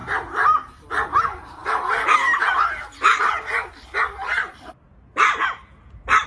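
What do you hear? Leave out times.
Two small Chihuahua-type dogs barking and snarling at each other in rapid, nearly continuous growl-like barks.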